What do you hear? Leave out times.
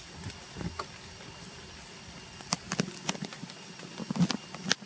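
Dry leaf litter crackling and tapping underfoot. A few faint crackles come early.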